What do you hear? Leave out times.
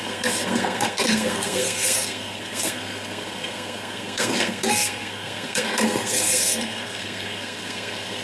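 Stainless-steel stockpot and ladle clinking and knocking while a boiled whole chicken is lifted out.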